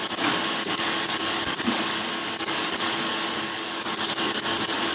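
Computer keyboard and mouse clicking in short, irregular bursts of a few clicks each, over a faint steady hum.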